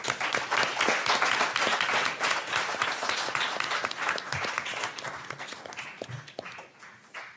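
Audience applauding, a roomful of people clapping that swells at once and tapers off over the last few seconds.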